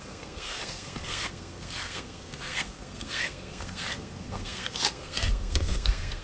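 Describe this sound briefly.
Rubber grooming brush stroked through a cat's fur.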